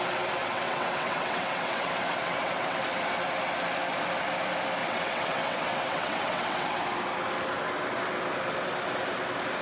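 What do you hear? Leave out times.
Kubota DC-108X rice combine harvester running steadily while cutting and threshing rice: its Kubota 3800 diesel engine under working load together with the harvesting machinery, loud and unbroken.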